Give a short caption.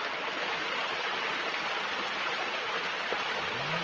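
Shallow stream running over rocks, a steady rushing and trickling of water.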